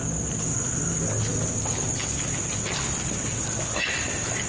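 Crickets giving a steady, high, unbroken trill, with a few faint light taps and one sharper click about three and a half seconds in.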